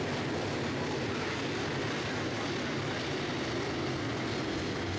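A field of dirt late model race cars running together, their V8 engines making a loud, steady, dense engine noise with no break.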